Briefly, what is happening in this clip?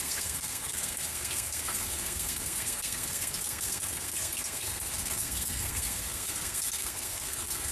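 Heavy rain falling steadily, a dense hiss full of close individual drops tapping, with a few brief low thumps.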